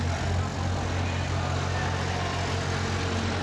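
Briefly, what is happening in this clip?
A large engine running steadily at idle, a low constant hum under a haze of outdoor noise.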